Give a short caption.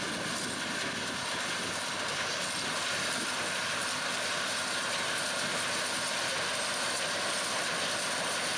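Massey Ferguson 6190 tractor engine running under load while a Welger AP830 small square baler works, its pick-up and plunger mechanism running with a steady mechanical noise.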